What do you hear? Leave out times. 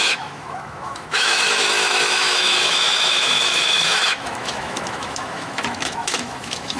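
Reciprocating saw cutting through PVC pool plumbing pipe. After a brief blip.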